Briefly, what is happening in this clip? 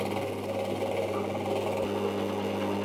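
A drill press motor runs with a steady hum while a Forstner bit bores into a wooden block; the sound stops abruptly.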